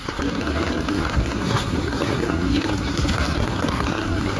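Heavy rain falling on pavement and puddles, a dense hiss of many small drop hits. A steady low hum comes in about half a second in.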